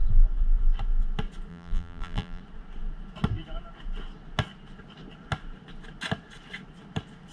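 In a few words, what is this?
basketball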